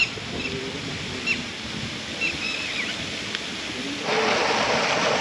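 Steady rain hiss with a bird calling three times; the rain noise grows louder near the end.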